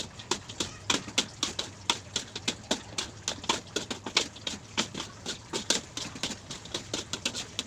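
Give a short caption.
A metal spatula stirring and turning duck pieces in green chili paste in a wok.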